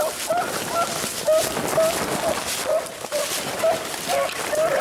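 Beagles baying on a rabbit's trail, a run of short, pitched bawls coming about two a second, the sound of hounds giving voice while running a rabbit. Brush rustles and scrapes close by throughout.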